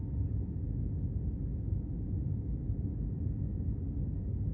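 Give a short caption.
Airliner jet engines heard from inside the cabin, spooling up from a steady idle to takeoff thrust.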